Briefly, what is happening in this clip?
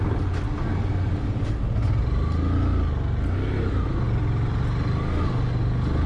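Yamaha motorcycle engine running steadily, with a continuous low rumble.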